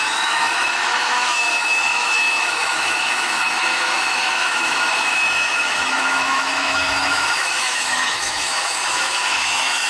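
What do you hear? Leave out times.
Corded circular saw.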